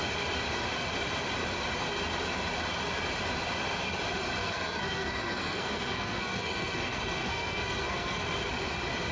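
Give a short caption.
Open-top hopper cars of a freight train rolling past, a steady rumble of steel wheels on rail with several steady high-pitched tones running over it.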